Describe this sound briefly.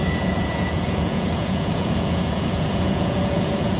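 Metra double-deck commuter train running through a railroad grade crossing with a steady rumble.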